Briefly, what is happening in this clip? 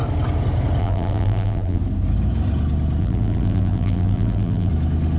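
Ford F-150 pickup's engine running near idle as the truck moves slowly, heard from the cab through an open window.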